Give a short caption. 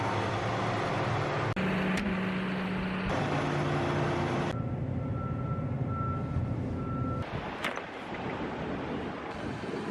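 John Deere tractor's diesel engine running, heard in several short clips one after another.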